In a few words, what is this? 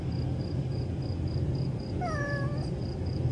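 cat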